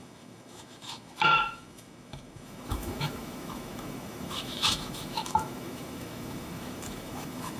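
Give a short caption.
Strawberries set down on a wooden cutting board and hulled with a small knife.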